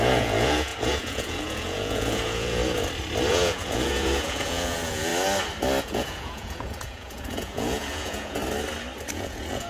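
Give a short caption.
Off-road enduro motorcycle engines revving hard in repeated bursts while the bikes claw up a steep, rocky slope. The engine pitch rises and falls over and over, with two or more bikes revving at once.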